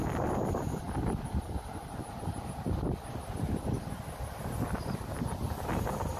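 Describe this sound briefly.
Outdoor wind buffeting the microphone as a low, uneven rumble, with a few soft footsteps on pavers.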